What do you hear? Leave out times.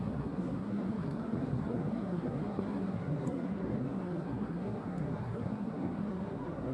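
Steady outdoor background noise, a low, even rumble and hiss like distant traffic, with a few faint, brief high ticks scattered through it.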